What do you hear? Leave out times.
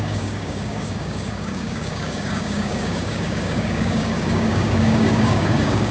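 Handheld grinder with a small abrasive disc running steadily while it buffs the rubber inside a large tractor tire, roughing the surface around the damage before patching.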